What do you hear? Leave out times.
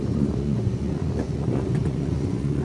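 Many motorcycle engines running together in a group ride, heard from one of the moving bikes.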